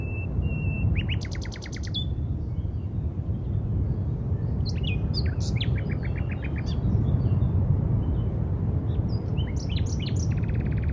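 Songbirds calling over a steady low rush of wind. A few short held whistles come at the start, a fast trill about one and a half seconds in, scattered chirps and a rattling trill in the middle, and a buzzy trill near the end.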